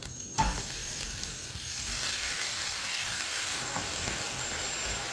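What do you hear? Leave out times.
Kitchen cooking sounds in several short cuts.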